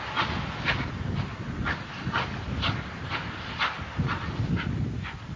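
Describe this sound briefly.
Norfolk & Western J-class steam locomotive 611 and its passenger train rolling in over yard switches.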